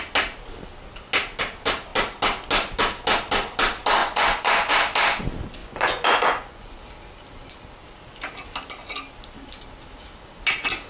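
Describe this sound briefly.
A hammer tapping new pedal bushings into a Porsche 912 pedal cluster housing.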